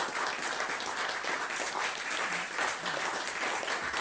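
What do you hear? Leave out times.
Audience applauding after a choral piece: a few scattered claps.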